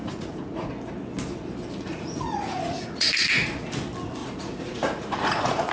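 Chocolate Labrador giving a brief whimper that falls in pitch about two seconds in, followed by a short loud huff of breath, with a few light clicks after it.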